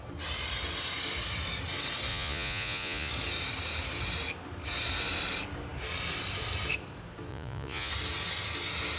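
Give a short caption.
Aerosol brake cleaner spraying onto a drum brake assembly: a loud hiss in a series of long bursts broken by short pauses.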